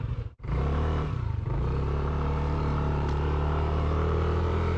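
Motorcycle engine running, broken by a brief dropout about half a second in, then holding steady revs with a slight rise and dip in pitch soon after.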